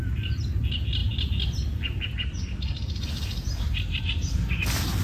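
Wind rumbling steadily on the microphone while small songbirds give quick runs of short high chirps through the middle; a brief rushing hiss of wind comes in near the end.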